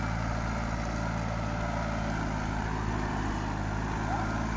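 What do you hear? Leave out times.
Ford 3600 tractor's three-cylinder engine running steadily under load as it pulls a cultivator through dry soil.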